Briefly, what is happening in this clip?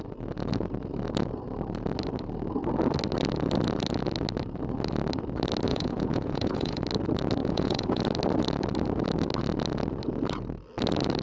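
Rocky Mountain Element 930 mountain bike riding fast down a dirt singletrack, heard through a camera strapped to the bike frame: continuous tyre rumble and frame rattle, with frequent sharp knocks and clatters over bumps.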